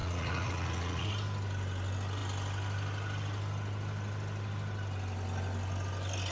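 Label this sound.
diesel engine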